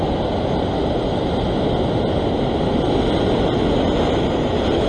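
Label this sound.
ocean waves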